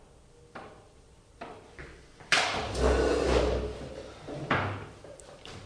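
Knocks and thumps of people moving at a wooden desk: a few light knocks, a louder scuffle with a low rumble lasting about a second and a half in the middle, then another sharp knock.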